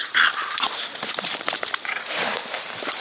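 French bulldog puffing and snuffling close to the microphone, amid scattered crunching clicks on icy gravel, with one sharp click about three seconds in as the loudest sound.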